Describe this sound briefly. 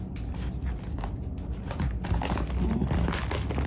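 A plastic snack bag crinkling and rustling as a raccoon grabs and paws at it.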